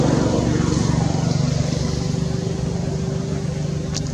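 Motor vehicle engine running nearby, a steady low hum that slowly fades, with a single short click about four seconds in.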